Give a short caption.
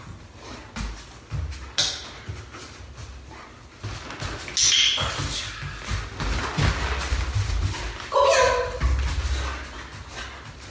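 Scattered soft thuds and shuffles from a person and a large dog moving on foam floor mats, with a few short, sharper knocks and scrapes.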